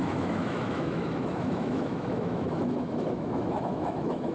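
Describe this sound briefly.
Passenger train approaching and running through a station without stopping.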